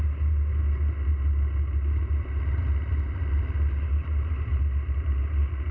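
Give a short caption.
Yamaha motorcycle being ridden at a steady cruising speed, its running note heard with a heavy, steady low rumble.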